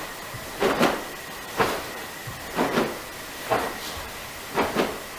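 A man in a karate gi doing sit-ups with two punches forward at the top: short swishes and snaps of the uniform fabric and body moving on the mat, recurring about once a second, the punches heard as quick pairs of snaps.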